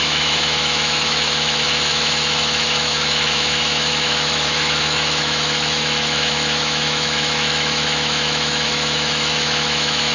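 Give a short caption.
An engine running at a steady speed, an even mechanical drone with unchanging pitch.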